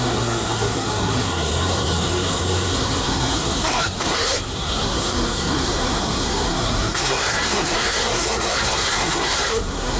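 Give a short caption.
Bus running at speed on a wet highway, its engine and tyres making a steady noise.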